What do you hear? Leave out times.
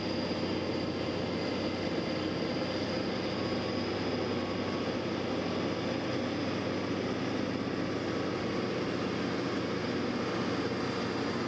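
Caterpillar 637 twin-engine scrapers' diesel engines running steadily while working, with a high thin whine held over the engine sound.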